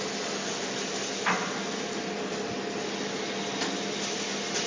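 A single sharp metal clank about one and a half seconds in, as the steel flatbed's widening latch handle is worked by hand, with two faint clicks later, over a steady mechanical hum.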